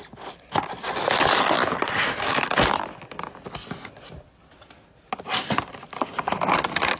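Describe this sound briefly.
Plastic blister pack and card backing of a toy car's packaging being pulled open by hand.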